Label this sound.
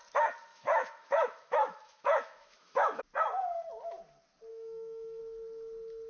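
dog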